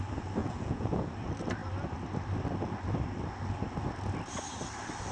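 Wind rushing and buffeting over a bike-mounted camera's microphone at about 44 km/h, mixed with the road noise of racing bicycles in a pack.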